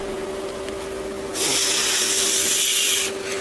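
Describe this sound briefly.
Three bursts of breathy, hissing noise.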